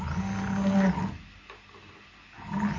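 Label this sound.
stepper motor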